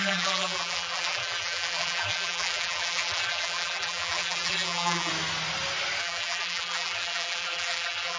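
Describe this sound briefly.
Handheld electric power tool cutting into the steel bars of a cage.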